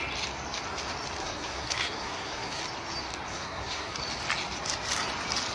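Gloved hands breaking up and sifting loose soil: faint, irregular crumbling and scraping with scattered small clicks of falling clods.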